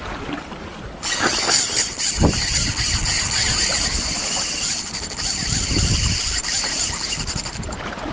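Shimano Saragosa 5000 spinning reel's drag buzzing steadily as a hooked false albacore pulls line off. It starts abruptly about half a second in and eases near the end, over wind noise.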